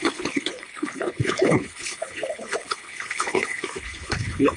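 A crowd of gray langurs making faint, scattered short grunts and squabbling calls while being fed, mixed with small clicks and rustles. A low rumble comes in near the end.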